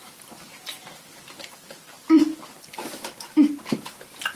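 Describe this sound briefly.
A person chewing a large mouthful of burger, with short muffled closed-mouth hums of enjoyment, 'mm', each dropping in pitch.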